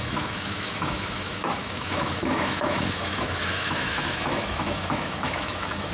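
A slotted spatula stirring and scraping a tomato-onion-spinach masala in a hot kadai, with a steady sizzle of frying under several sharp scrapes of the spatula against the pan.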